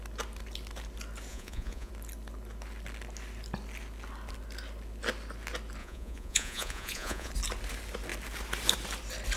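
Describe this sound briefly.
Close-up chewing and crunching of papaya salad with raw vegetables, eaten by hand: soft, irregular crunches and mouth clicks.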